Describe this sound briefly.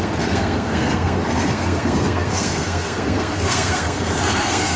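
Freight train cars, including covered hoppers and tank cars, rolling past, their steel wheels rumbling and clacking over the rail joints in a steady, loud clatter.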